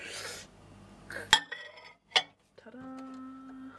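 A ceramic plate scraped into a ZIP microwave oven, then two sharp clicks as the door is shut and the dial is set. About three seconds in, the microwave starts its steady electric hum.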